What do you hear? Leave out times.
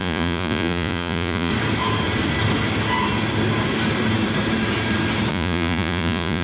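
A long freight train of coal hopper cars rolling past, a steady rumble of steel wheels on the rails. Brief faint high squeaks come through now and then.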